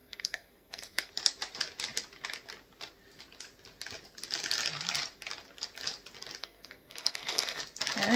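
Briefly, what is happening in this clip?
Plastic zipper-top freezer bags crinkling and rustling as they are handled and pressed shut, with small clicks from the zipper seal.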